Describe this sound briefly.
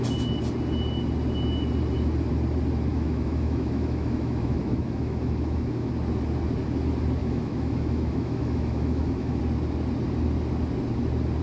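Irish Rail Class 22000 diesel multiple unit's engines idling with a steady drone.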